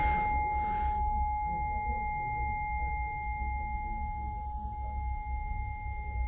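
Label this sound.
ringing tone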